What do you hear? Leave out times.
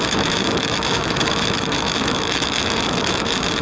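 Steady rushing noise of wind on the microphone and tyre rumble from a bicycle riding along a paved cycle path, with a faint steady hum.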